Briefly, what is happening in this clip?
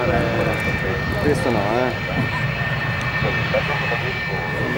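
Lockheed F-104 Starfighter jet engine running on the runway: a steady high whine over a low rumble.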